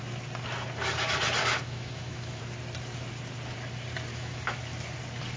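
Wooden spoon stirring Dungeness crab pieces in a nonstick frying pan, the shells scraping and clattering, with one loud scrape about a second in and a sharp knock near the end. A light sizzle of oil, garlic and green onions runs under it, kept weak because the pan's heat is low. A steady low hum runs underneath.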